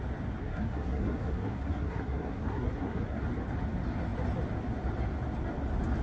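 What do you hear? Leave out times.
Steady engine and road rumble heard from inside an intercity coach bus cruising on a highway, with faint voices in the background.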